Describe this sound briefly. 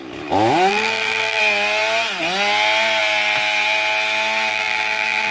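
Stihl chainsaw running at full throttle, boring into the trunk and running out the back cut in felling a dead tree.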